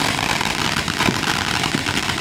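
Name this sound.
firework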